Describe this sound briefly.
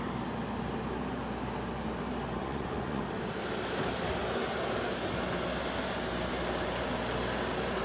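JCB 3DX Super backhoe loader's diesel engine running steadily under load while the machine works soil with its front bucket.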